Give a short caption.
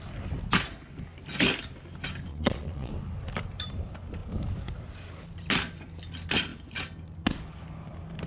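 Aggressive inline skates rolling on concrete, a steady low wheel rumble, with about a dozen sharp clacks and thuds as the skates hit, grind and land off a metal flat-bar rail.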